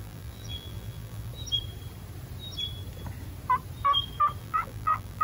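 A run of about eight turkey yelps, evenly spaced about three a second, starting a little past the middle. Earlier come a few thin, high, short chirps about a second apart.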